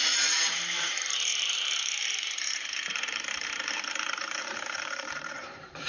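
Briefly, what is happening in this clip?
Angle grinder cutting a corrugated steel sheet.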